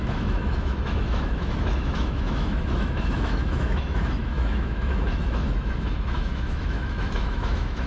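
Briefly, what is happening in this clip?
Freight train of open gondola wagons and hopper cars rolling past, steel wheels clattering over the rail joints over a steady heavy rumble.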